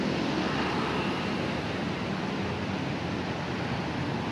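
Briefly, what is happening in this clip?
City street traffic noise.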